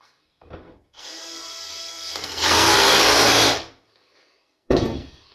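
Cordless drill-driver running, first at low speed for about a second and a half, then at full speed for about a second before it stops. A short knock near the end.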